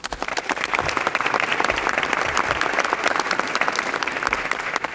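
Applause from a chamber of seated legislators: many people clapping at once, building up over the first second and dying away near the end.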